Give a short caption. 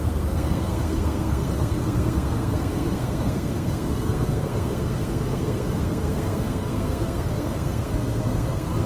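A loud, steady low rumble with droning tones, recorded on a phone at night; the recorder takes it for strange noise coming from the sky.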